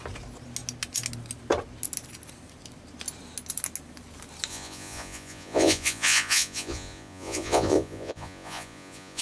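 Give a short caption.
Hands loading 12-gram CO2 cartridges into air pistols: irregular clicks and small metallic clatter as magazines, grip panels and cartridge screw caps are handled, turned and snapped into place, with a few denser bursts of rattling.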